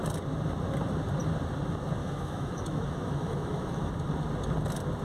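Car driving along at low speed, heard from inside the cabin: a steady low engine hum with road and tyre noise.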